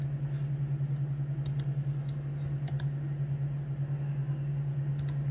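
A steady low hum, with a scattered handful of light clicks, some in quick pairs.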